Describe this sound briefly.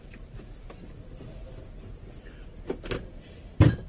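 A few scattered light knocks and thumps over a faint room background.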